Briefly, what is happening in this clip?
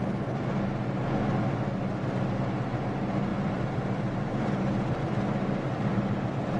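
Four EMD GP11 diesel-electric locomotives working at full throttle, a loud steady diesel drone, as they strain to pull a heavy sand train up a snowy grade after stalling.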